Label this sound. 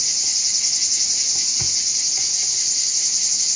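cicadas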